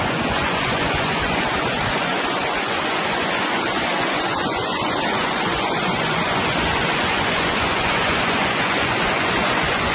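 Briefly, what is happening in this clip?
A small waterfall pouring into a rocky pool: a steady, even rush of falling water.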